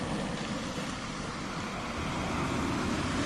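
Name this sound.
ocean waves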